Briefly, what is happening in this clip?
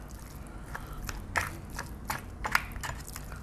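Spoons stirring rice with soy-marinated raw crab and its marinade in ceramic bowls: wet squishing with scattered sharp clicks of spoon against bowl.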